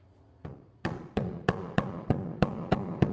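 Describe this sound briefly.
Black rubber mallet striking a wooden wedge at the top mount of a 1987 Porsche 911's front strut, driving the wedge to shift the strut's top bearing under the car's weight for the camber adjustment. A single knock.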